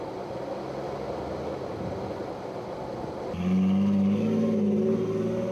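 A 4x4 engine idling steadily. About three seconds in, a louder engine takes over: a stripped, roll-caged Suzuki SJ off-roader driving slowly past, its engine note rising and falling a little.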